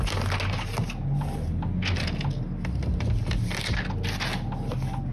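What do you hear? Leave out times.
Thin clear plastic protective wrap being peeled off a new smartphone by hand: crinkling and rustling with scattered sharp crackles.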